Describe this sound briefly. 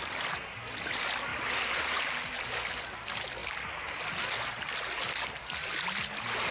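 Small sea waves lapping at the shoreline.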